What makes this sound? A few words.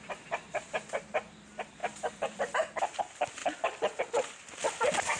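chicken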